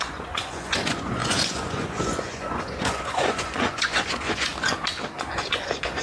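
Close-up eating sounds: chewing food with the mouth shut, a dense, irregular run of wet clicks and smacks.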